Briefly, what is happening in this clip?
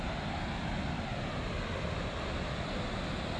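Water rushing over a river weir: a steady, even rush of falling water that grows slowly louder.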